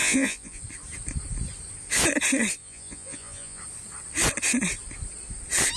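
Squeaky dog toy squeaking in short bursts, about four times, as a young dog chews on it.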